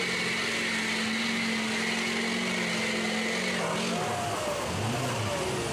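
Lifted mud truck's engine held at high, steady revs at full throttle through a deep mud pit. The revs drop about three and a half seconds in, and voices shout over it near the end.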